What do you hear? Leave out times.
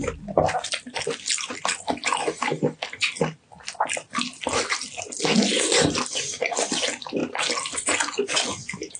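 Close-miked eating of roast meat off the bone: wet chewing, lip smacking and dense clicking mouth noises as the meat is bitten and chewed.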